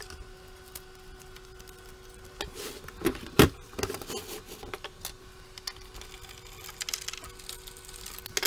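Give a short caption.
Scattered metallic clicks, clinks and knocks from unscrewing and handling a Yamaha CR-1020 stereo receiver and sliding its chassis out of the wooden cabinet, sped up, with a few sharper knocks standing out over a faint steady tone.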